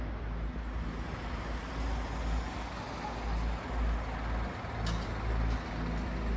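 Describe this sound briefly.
Chiba Urban Monorail suspended train running past.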